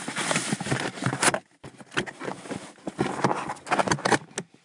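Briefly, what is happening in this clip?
Cardboard box handled from inside and its flap pulled open.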